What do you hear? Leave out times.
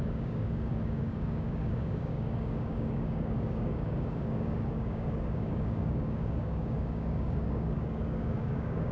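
Airbus A319 cabin noise in flight, heard from a window seat: the steady roar of the engines and rushing air, with a low steady hum.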